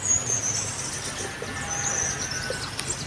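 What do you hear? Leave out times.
Wild birds singing outdoors.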